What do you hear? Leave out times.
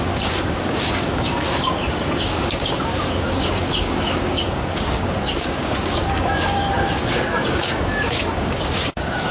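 Chickens clucking faintly.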